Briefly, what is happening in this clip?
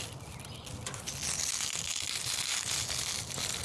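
Brittle charcoal from a carbonized Swiss Cake Roll crumbling between fingertips.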